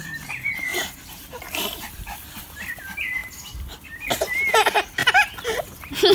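Small Biewer terriers whining and yipping as they play-fight over a ball, in short high calls, with louder ones about four and a half seconds in and again just after six seconds.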